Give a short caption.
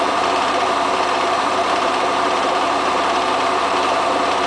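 Hotpoint Ultima WT960 front-loading washing machine in a fast spin: the drum and motor run at a steady high speed, a constant whine of several tones over a rushing hiss.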